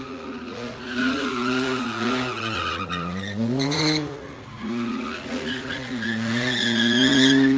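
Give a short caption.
A car drifting.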